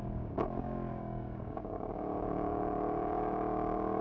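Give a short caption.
Yamaha MT-10's crossplane inline-four, through a decat full exhaust system, under way.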